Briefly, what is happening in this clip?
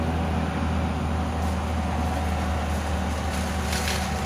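CAT 299D3 compact track loader's diesel engine running steadily under load, with its CIMAF mulcher head spinning into brush and scattered cracks of wood being chewed up.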